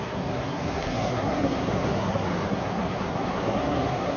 都蘭林場, Donghe Township - In the beach
In the beach, Sound of the waves, Very hot weather
Zoom H2n MS+ XY
Taitung County, Taiwan, 6 September 2014, ~12:00